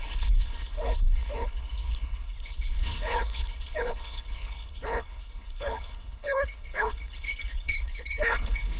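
Beagles baying in the distance in short, repeated calls, the voice hounds give while running a rabbit's scent trail. There are a couple of low thumps about half a second in.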